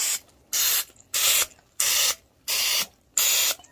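Aerosol nonstick cooking spray hissing in a series of short squirts, about six or seven, each roughly half a second long with brief gaps, greasing the cups of a muffin pan.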